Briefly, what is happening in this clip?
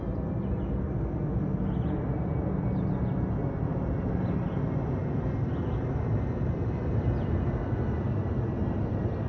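Twin-engine jet airliner passing overhead at height: a steady rumble of jet engine noise that slowly grows louder, with a faint whine gliding slowly downward in pitch.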